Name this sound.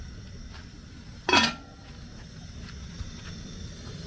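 pot lid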